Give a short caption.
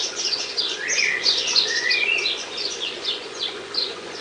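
Garden birds calling and singing: a dense run of quick high chirps throughout.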